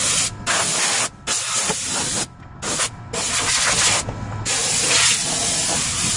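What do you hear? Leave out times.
Compressed-air blow gun hissing in about six bursts with short gaps between them, blowing dust out of a truck cab; the last burst is the longest.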